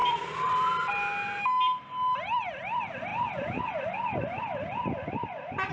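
Fire engine siren: a few short steady tones, then a fast warble sweeping up and down about three times a second. Near the end a steady horn blast sounds over the warble.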